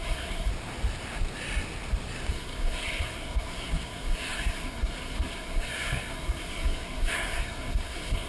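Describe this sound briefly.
Mountain bike rolling over a rough gravel dirt road, heard from a camera on the handlebars: a steady run of low thumps from the bumpy surface.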